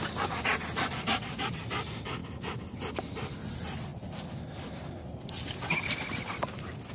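Red Doberman panting close by in quick, rhythmic breaths, about four a second, which grow fainter after two or three seconds. A short louder sound comes about six seconds in.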